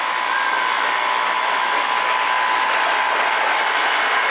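Steam locomotive approaching slowly: a steady hiss of steam with a thin ringing tone, growing louder throughout, and a few light clicks near the end.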